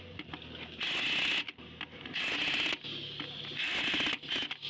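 Hand ratchet wrench clicking fast in repeated bursts of about half a second to a second, three longer ones among shorter ones, as the nuts on a wheel hub are turned.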